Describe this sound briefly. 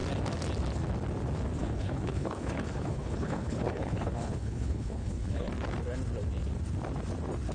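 Wind buffeting the microphone with a vehicle's engine running underneath, as the camera rides along a road.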